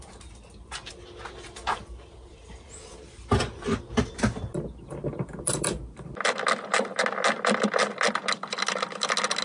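Socket ratchet wrench clicking as a van seat's mounting bolt is undone, in fast runs of clicks for about the last four seconds. A few loud knocks come shortly before the ratcheting starts.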